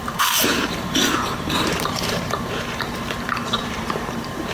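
Person biting into and chewing a crunchy cheese and pepper puff. One loud crunch comes about half a second in, followed by softer scattered crunching as it is chewed.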